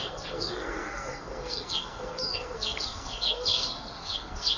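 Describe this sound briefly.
Garden birds chirping: a steady stream of short, high, quickly repeated chirps.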